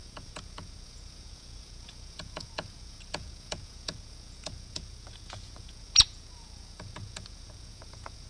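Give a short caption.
Hairy woodpecker stripping bark to get at insects: a run of irregular small taps and clicks from its bill on the bark, with a handful of much louder single strikes, over a steady hiss.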